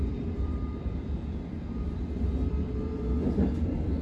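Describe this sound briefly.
A London Underground S7 Stock train heard from inside the carriage while running through a tunnel.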